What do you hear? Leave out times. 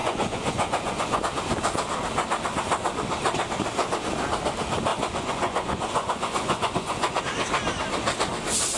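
Steam-hauled passenger train heard from inside a coach, running with a fast, even rhythmic beat.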